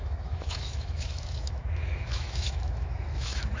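Handling and movement noise from a person climbing out of a van's cab: scattered scrapes, rustles and light steps over a steady low rumble.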